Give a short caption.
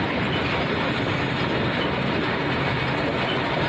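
A long train of railway wagons running along the line, a steady rumble that holds without a break.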